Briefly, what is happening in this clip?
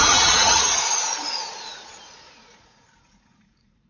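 A corded electric drill runs loudly as it bores into the base of a Hot Wheels toy car to get the base off.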